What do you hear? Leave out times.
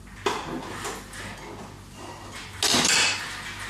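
Metal clinks and scrapes of a long screwdriver working in the side of a laser machine's metal cabinet, coming in several separate sudden bursts.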